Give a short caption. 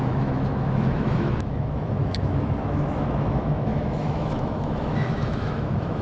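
Steady rumble of road traffic passing over the bridge, with a few light, sharp clicks scattered through it.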